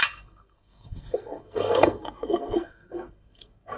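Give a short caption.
Metal parts clinking and knocking as the gears and shafts of a split Yamaha Vixion motorcycle gearbox and crankcase are handled.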